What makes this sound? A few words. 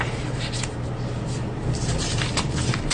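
paper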